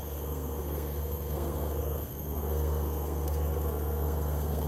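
An engine running steadily with a low drone. It dips briefly a little over two seconds in, then comes back slightly louder.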